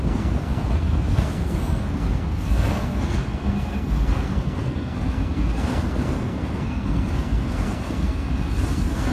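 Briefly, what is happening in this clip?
Autorack freight cars of a manifest train rolling past: a steady loud rumble and clatter of steel wheels on the rail, with a few brief high screeches along the way.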